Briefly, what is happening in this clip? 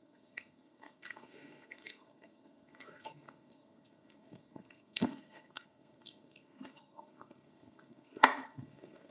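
Close-miked chewing of roast chicken: soft wet mouth clicks and crackles.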